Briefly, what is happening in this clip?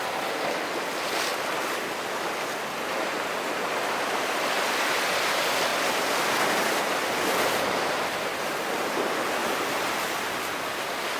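Ocean surf breaking and wind buffeting the microphone in a steady rushing hiss.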